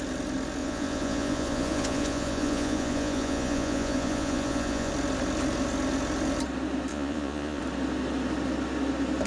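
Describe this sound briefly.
Airbrush compressor and spray booth fan running with a steady hum, while an airbrush sprays paint with an even hiss.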